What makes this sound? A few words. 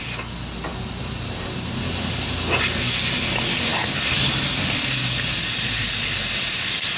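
nitrogen gas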